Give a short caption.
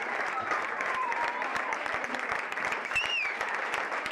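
Theatre audience applauding steadily, with scattered whistles and cheers over the clapping.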